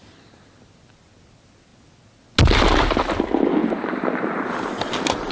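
A single 7mm Remington Magnum rifle shot a little under two and a half seconds in, sudden and very loud, echoing for a few seconds afterwards. Near the end come several sharp metallic clicks as the rifle's bolt is worked.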